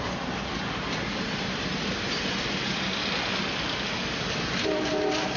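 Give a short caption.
Norfolk Southern business train's F-unit diesel locomotive sounding its air horn as it approaches.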